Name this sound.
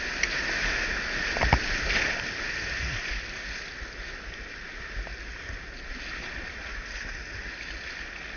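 whitewater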